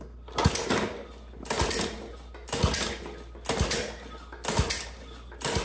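Six pulls on the recoil starter cord of a Tecumseh lawn mower engine, about one a second, each a sharp snap followed by a short rasping whir as the engine is cranked over without starting. The cranking is a spark check, and spark is present.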